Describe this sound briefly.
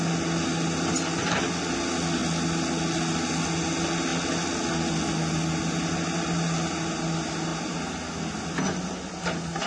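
RC hydraulic excavator (scale CAT 336) running its hydraulic pump: a steady pitched hum that swells and eases as the arm digs, lifts and swings.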